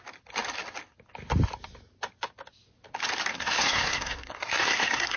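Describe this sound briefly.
LEGO two-cylinder boxer engine running on vacuum suction.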